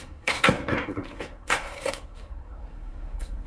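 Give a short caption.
Hands rummaging in a cardboard box of packed car parts: packing paper and plastic bags rustling.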